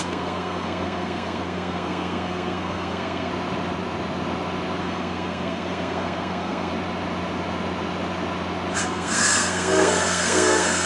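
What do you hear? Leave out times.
Virginia Railway Express commuter train pulling out. A steady low hum runs under the first part.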